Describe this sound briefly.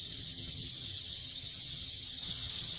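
Summer insect chorus.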